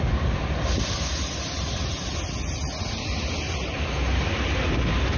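Red diesel shunting locomotive running as it draws a rake of sleeping cars past along the platform, with a low rumble of engine and wheels. A hiss of air starts about half a second in and stops about three seconds later.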